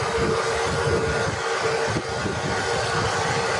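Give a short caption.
Wind buffeting the microphone in gusts, a shifting low rumble, over a steady mid-pitched hum.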